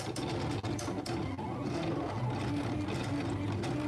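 Silhouette Cameo cutting plotter running a two-pass cut: its motors whir steadily as the blade carriage and rollers move the sheet, the pitch shifting as the moves change, with faint ticks.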